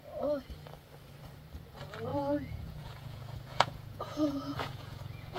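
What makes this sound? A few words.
animal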